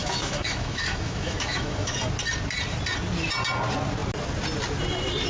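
Repeated clinks and scrapes of a metal spatula on a flat iron griddle over a steady low rumble, with voices in the background.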